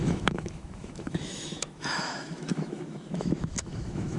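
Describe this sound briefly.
Footsteps on loose pebbles and clothing brushing against a chest-mounted camera, with a few sharp clicks.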